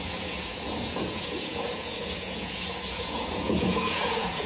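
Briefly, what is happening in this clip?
Water running hard from a kitchen faucet into the sink.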